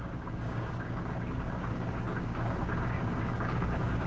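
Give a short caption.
Steady low mechanical hum of running machinery, growing gradually louder.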